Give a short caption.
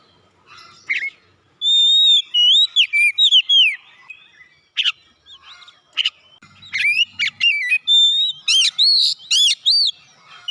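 Oriental magpie-robin singing: spells of loud, varied whistled phrases with quick up-and-down glides, with softer twittering in between.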